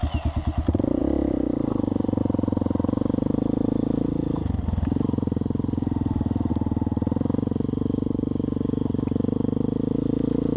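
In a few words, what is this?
motorcycle engine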